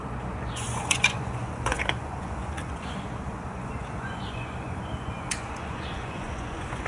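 A few sharp clicks and knocks as a bowl is set down and a butane torch lighter is handled, over a steady low background rumble.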